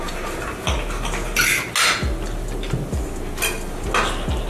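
Knives and forks scraping and clinking on ceramic plates as chicken is cut. There are a handful of scrapes and clinks, the loudest a sharp clink about two seconds in.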